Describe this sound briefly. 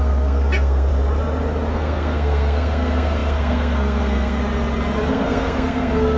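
A CAT excavator's diesel engine and hydraulics working under varying load as it loads a dump truck, the pitch wavering up and down.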